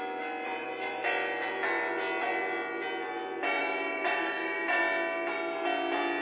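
The church bells of Santa Maria Maggiore's campanile being rung in a bell concert: a quick, continuous succession of overlapping strokes at several pitches, growing a little louder about two and again about three and a half seconds in.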